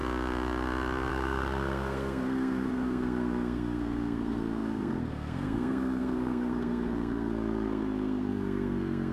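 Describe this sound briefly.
KTM Duke 690 single-cylinder engine, with an Akrapovic exhaust and a decat link, heard from the saddle while riding. Its pitch rises and drops through gear changes.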